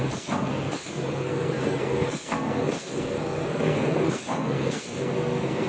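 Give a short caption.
Automatic cello tape making machine running.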